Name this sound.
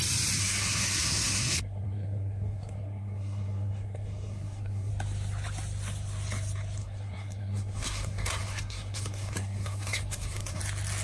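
plastic wrapper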